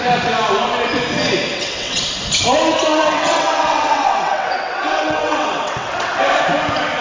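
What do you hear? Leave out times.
Basketball game in a gym: a ball being dribbled and bouncing on the hardwood floor, echoing in the large hall, with players' voices calling out over it.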